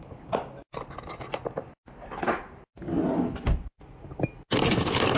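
Small ASMR handling sounds: sharp clicks and taps as a plastic shaker lid is pressed onto a glass spice jar, a few knocks and scrapes of containers, then a dense rattling clatter near the end.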